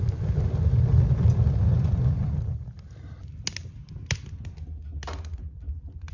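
Wood fire burning in a wood stove: a loud low rumble with hiss for the first few seconds, then quieter crackling with several sharp pops. It cuts off suddenly near the end.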